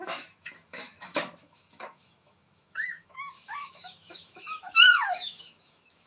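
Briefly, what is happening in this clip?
Rottweiler puppies whining and yelping in short, high cries that fall in pitch.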